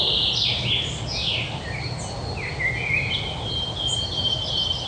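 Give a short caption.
Several songbirds singing in overlapping chirps and rapid trills, over a steady low background rumble.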